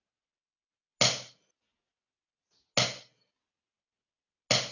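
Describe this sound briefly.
Drumstick strokes on a drum practice pad.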